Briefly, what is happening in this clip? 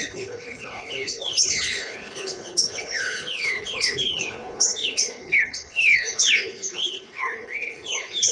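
Caged green-winged saltators (trinca-ferro) singing, with many quick downward-sliding chirps and whistles overlapping without a break.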